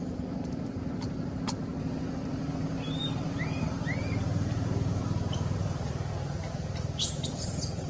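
Outdoor background of a steady low engine rumble from a vehicle, swelling a little in the middle, with a few short rising-and-falling chirps about halfway through. Near the end comes a brief dry rustle, fitting an infant macaque scrambling over dry leaves.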